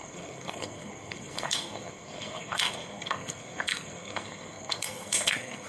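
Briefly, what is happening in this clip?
Eating close to the microphone.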